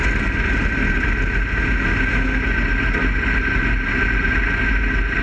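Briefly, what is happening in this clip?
Dirt-track race car's engine idling steadily, heard from inside the cockpit, with a steady high whine over it and a single brief knock late on.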